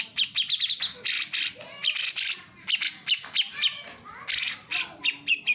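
Cucak jenggot (grey-cheeked bulbul) singing loudly and without a break. Harsh, raspy calls alternate with quick runs of short, clear chirps.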